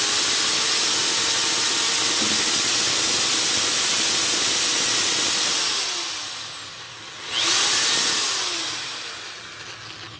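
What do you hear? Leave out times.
Corded INGCO electric drill.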